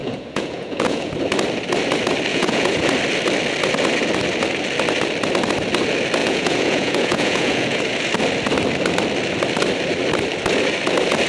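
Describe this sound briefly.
Aerial fireworks display.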